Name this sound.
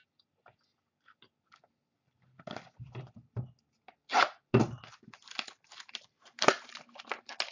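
card pack wrapper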